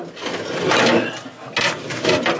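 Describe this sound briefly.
Sheet steel patch panel being bent and pried with locking pliers: irregular metal clanks and scrapes.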